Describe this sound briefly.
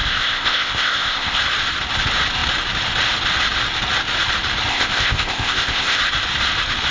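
Steady rush of wind buffeting the microphone on a motorcycle at motorway speed, with the bike's engine droning faintly and evenly underneath.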